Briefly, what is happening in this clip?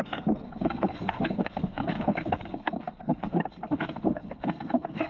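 Wind buffeting a body-worn camera's microphone, with dense, irregular rustling and knocks from the wearer moving.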